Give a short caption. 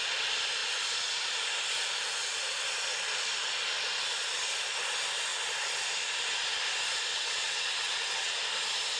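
Safety valves of a GWR King class 4-6-0 steam locomotive (No. 6023 King Edward II) blowing off in a loud, steady hiss. This means the boiler is at full working pressure.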